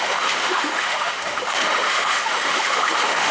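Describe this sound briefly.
Wet mud and muddy water sloshing and splashing as young African elephant calves roll and kick in a shallow wallow. It makes a continuous uneven splashing noise with scattered sharper splats.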